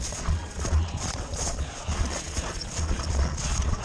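Running footsteps on dry grass and fallen leaves: low thuds from each footfall, about two a second, jolting the worn camera, with crackling leaves and rattling kit.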